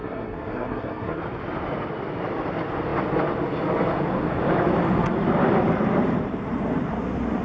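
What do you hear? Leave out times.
Airbus A310 MRTT tanker and four escorting jet fighters flying over in formation.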